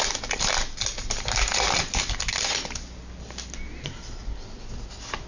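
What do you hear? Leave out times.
A plastic trading-card pack wrapper being torn open and crinkled by hand.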